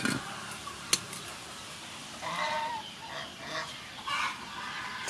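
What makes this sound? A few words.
pot lid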